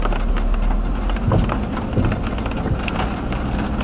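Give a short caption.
Inside a car creeping along a wet road.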